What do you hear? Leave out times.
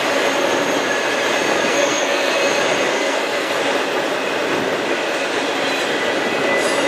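Intermodal freight cars rolling across a trestle bridge: a steady rumble and rattle of wheels on rail, with thin high wheel squeals.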